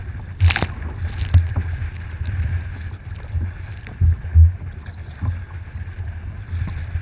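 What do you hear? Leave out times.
Strong wind buffeting the microphone in a gusting low rumble, with choppy waves slapping and splashing against a kayak's hull in irregular sharp hits.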